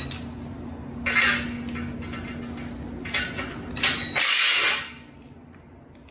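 Metal clanks and clatter from a chain and a cordless drill against a cast-iron tractor seat: a few short knocks, with the loudest clatter about four seconds in. A steady low hum underneath stops at about the same moment.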